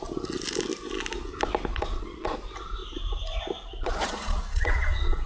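A few sharp, irregular clicks from handling the fishing rod and reel while retrieving a lure, with a low rumble near the end.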